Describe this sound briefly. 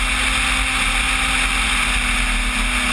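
Onboard sound of an electric-powered RC Cessna 185 floatplane in flight: its motor and propeller run as a continuous loud drone over a steady rush of air, and the pitch steps up and down a little a few times.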